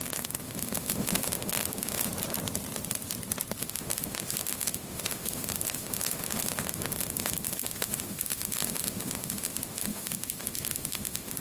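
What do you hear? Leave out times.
Wood fire crackling, with many irregular sharp pops and snaps.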